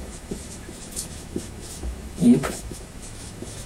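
Felt-tip marker scratching faintly on a whiteboard as words are written.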